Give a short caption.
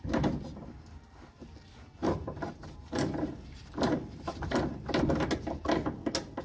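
Irregular runs of metallic clicks, knocks and rattles from a wrench being worked on the drive pulley nut of a GE washer, the pulley shifting as it is turned.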